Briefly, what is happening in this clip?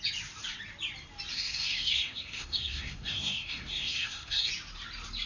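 Birds chattering.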